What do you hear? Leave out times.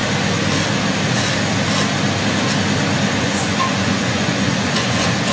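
A steady fan hum.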